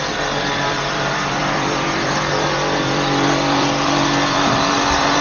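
Street traffic noise with a vehicle engine humming steadily, the hum fading out about four seconds in.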